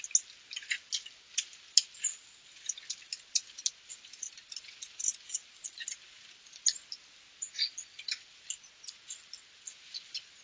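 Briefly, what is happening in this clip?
Small birds at a feeder: a faint, irregular run of small sharp clicks and taps of beaks pecking at seed, with a few brief high chirps, about three of them.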